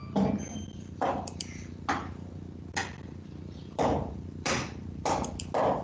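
A brief faint chime, then a run of about ten sharp, irregularly spaced clicks from a computer mouse being clicked.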